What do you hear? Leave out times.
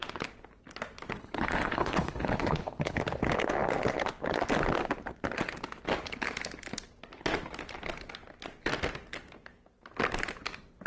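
Plastic bag of peeled garlic crinkling and rustling in irregular crackles as hands pull and twist at it, struggling to get it open.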